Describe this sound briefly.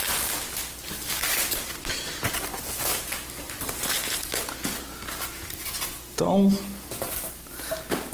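Plastic shrink wrap being slit with a utility knife and pulled off a styrofoam box, crinkling and tearing in irregular bursts throughout.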